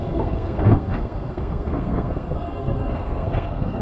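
Riding noise of a Super73 S2 electric bike picked up by a chest-mounted action camera: a steady rumble of wind and tyres, broken by short knocks from bumps, the loudest just before a second in.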